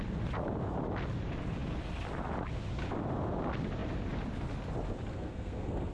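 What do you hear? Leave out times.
Wind buffeting a helmet-mounted camera's microphone during a fast mountain-bike descent, with the tyres rumbling over a dirt trail and frequent short bumps and rattles from the bike.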